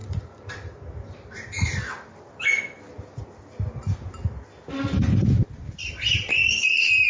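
Several short, high, whistle-like animal calls with gliding pitch, then a longer call of about a second and a half near the end. There is a loud dull thump about five seconds in and light knocks from handling.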